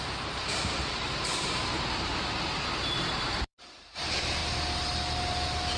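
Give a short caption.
Truck-mounted crane's truck engine running steadily.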